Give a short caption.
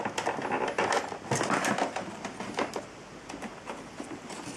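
Hard plastic clicks and knocks from a Lux Intelligence canister vacuum cleaner being handled with its motor off, as the hose is unlatched and the dust compartment lid is opened.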